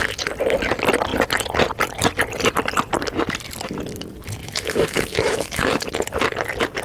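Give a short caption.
Close-miked eating of spicy chicken: repeated crunching bites and chewing.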